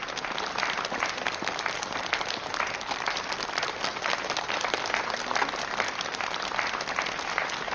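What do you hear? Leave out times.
Large audience in a concert hall applauding steadily, many hands clapping at once in a dense, even patter.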